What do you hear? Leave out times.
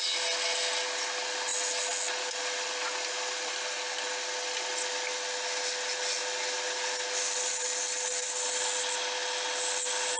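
Wood lathe running with a steady hum while a hand-held turning gouge scrapes and cuts the face of a spinning wooden disc, in several bursts of cutting with short pauses.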